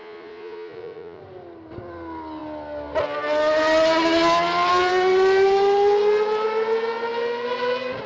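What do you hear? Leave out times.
Formula 1 car engine at high revs, its pitch climbing steadily through each gear and dropping sharply at the upshifts. After an abrupt cut, the car is heard from trackside, growing louder and rising in pitch to its loudest as it passes close.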